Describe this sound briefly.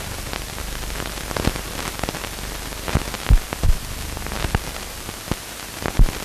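Steady hiss from a silent film's blank soundtrack, broken by scattered sharp clicks and loud low thumps, several of them in close pairs.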